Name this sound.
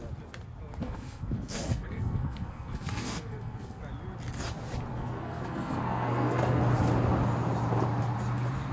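voices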